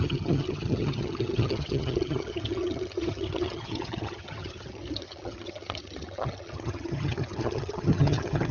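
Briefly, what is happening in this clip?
Water being poured from a plastic bottle over a cow's back, a steady splashing pour, with dull low thumps now and then.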